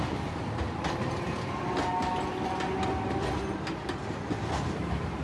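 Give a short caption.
A streetcar running along street-level rails: loud clattering and knocking of steel wheels over rail joints.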